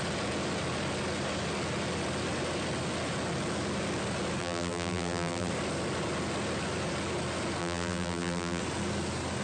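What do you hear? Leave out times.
WW2 piston-engine fighter's engine and propeller heard from inside the cockpit, a loud steady drone over rushing noise.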